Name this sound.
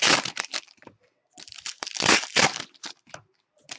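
card pack wrapper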